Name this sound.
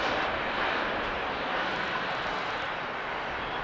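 jet airliner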